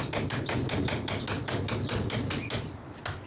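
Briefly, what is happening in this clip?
Runs of rapid clicking and rattling, a steel pin set in a wooden block being worked against a slatted hardwood barbecue lid and its metal frame, with single clicks between the runs.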